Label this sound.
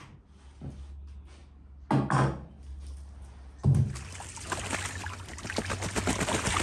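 knife, pouring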